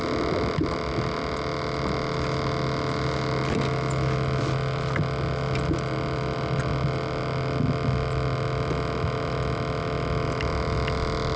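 A small electric motor on the boat hums steadily with several pitched tones and cuts off near the end. A sharp knock comes about half a second in, with a few softer knocks and clicks from handling gear on the aluminium boat.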